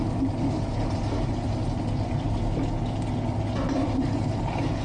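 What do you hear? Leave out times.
Browned beef chunks sizzling in hot oil in a stainless steel stock pot as they are spooned out, with the spoon clinking now and then against the pot and bowl.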